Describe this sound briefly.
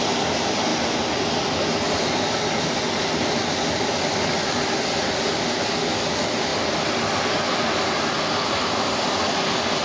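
Turboprop aircraft engines running on an airport ramp as planes taxi, a steady loud rushing whine.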